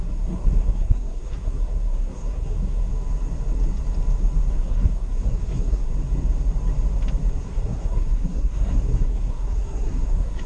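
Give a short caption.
Off-road vehicle driving across a rough grass field, heard from inside the cab.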